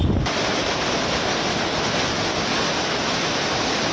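Muddy floodwater of the Godavari river rushing and churning in a steady roar. About half a second in, the sound changes from a deep rumble to a brighter, even hiss of water.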